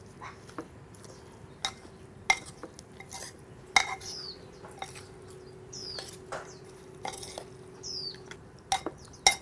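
A metal spoon stirring and scraping chunks of raw meat in marinade inside an unglazed earthenware pot, with irregular clinks and knocks of the spoon against the clay.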